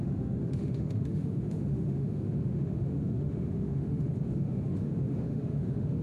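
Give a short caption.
Steady low roar of engines and rushing air inside the cabin of an Airbus A330 climbing after takeoff.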